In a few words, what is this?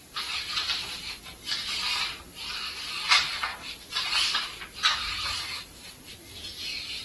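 massage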